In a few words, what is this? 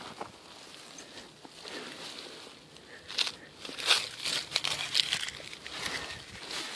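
plastic bag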